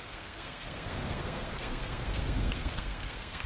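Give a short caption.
Steady rain, an even hiss with scattered drop ticks.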